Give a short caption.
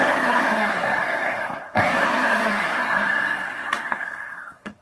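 Electric blender puréeing canned peeled tomatoes into pizza sauce.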